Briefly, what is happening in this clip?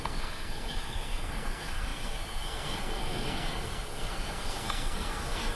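Distant whine of an RC warbird's electric motor and propeller high overhead, a thin steady buzz that drifts a little in pitch as the plane flies its manoeuvre, over a low, uneven rumble.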